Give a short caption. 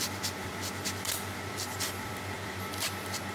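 Orange rind being zested on a small hand grater: a long run of quick, scratchy rasping strokes, coming in short uneven runs, over a faint steady hum.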